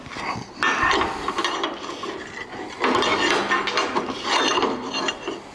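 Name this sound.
metal scraping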